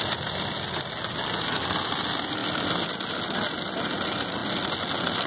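Inside a moving car's cabin: a steady run of engine and tyre noise mixed with a dense patter of slushy hail hitting the roof and windshield.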